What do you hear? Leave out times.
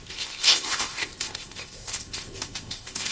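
Foil wrapper of a Panini Select trading-card pack being torn open and pulled off by gloved hands: a run of irregular crinkles and crackles.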